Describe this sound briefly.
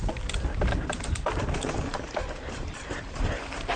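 Wind rumbling on the camera microphone as a mountain bike rolls fast down a dirt singletrack.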